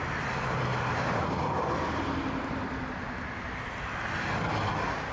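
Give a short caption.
Twin-engine jet airliners running in gusty storm wind, with repeated swells of wind noise on the microphone.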